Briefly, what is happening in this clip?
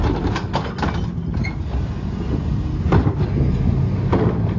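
Garbage truck's engine and hydraulics running steadily while the McNeilus rear loader's cart tipper lifts and empties recycling carts, with repeated sharp bangs and clatter of carts striking the tipper and recyclables falling into the hopper.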